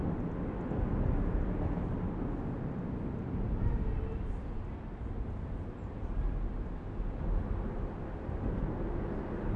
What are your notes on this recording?
Under St Johns Bridge, parking lot, midafternoon, crow, recorder on car hood, 3 folks present